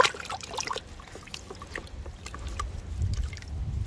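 A plastering knife being scrubbed and swished by hand in a bucket of water, with splashes and small knocks of the blade against the bucket, mostly in the first second or so. A low rumble builds in the second half.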